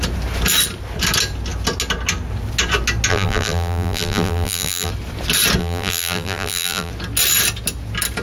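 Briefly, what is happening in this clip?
Ratchet wrench with a hex-bit socket clicking in short irregular runs as it backs bolts out of a car's steering knuckle.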